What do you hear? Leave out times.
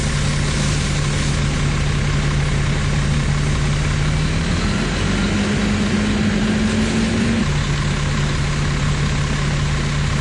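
Fire engine's engine running at a steady drone.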